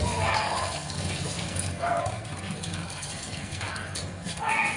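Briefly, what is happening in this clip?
Water running from a handheld shower hose as a small dog is washed in a stainless-steel grooming tub: a steady hiss of spray on wet fur and the tub floor.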